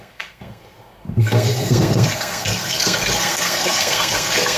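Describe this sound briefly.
Water running from a kitchen tap into a container.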